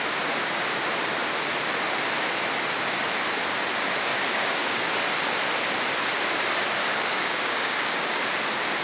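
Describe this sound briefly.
Water falling from a rock overhang in a shower of drips and spray, a steady, unbroken hiss of falling water.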